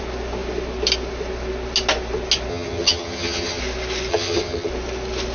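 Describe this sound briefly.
Small metal parts of an Admiral suitcase record player's changer mechanism clicking and clacking as they are handled by hand, about ten sharp clicks at uneven intervals. Soft rustling of a tissue as excess oil is wiped away, over a steady low hum.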